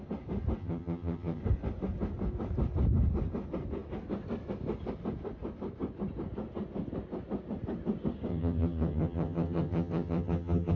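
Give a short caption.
BR Standard Class 4MT 2-6-4 tank steam locomotive hauling a passenger train, its exhaust beating in a quick steady rhythm that grows louder as it approaches.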